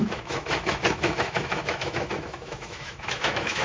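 Diamond dust glitter sliding off a tilted sheet of paper and trickling into a small plastic jar: a dense, uneven patter of tiny ticks and scratches.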